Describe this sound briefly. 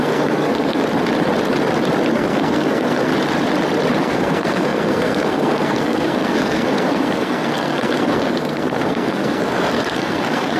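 Heavy rain pouring steadily in a thunderstorm.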